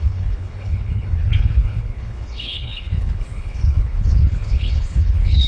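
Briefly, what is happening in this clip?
Birds chirping in several short bursts of quick high notes over a steady low rumble.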